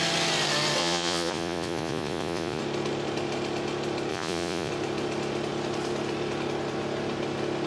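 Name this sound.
chainsaw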